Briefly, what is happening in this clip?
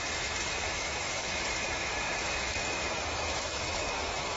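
N gauge model trains running on sectional track.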